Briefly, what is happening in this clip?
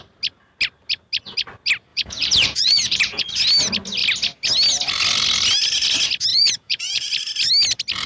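A loud bird-lure recording mixing the calls of several small garden songbirds, prinias among them: many rapid high chirps and short arched whistled notes, layered and repeating, broken by brief pauses.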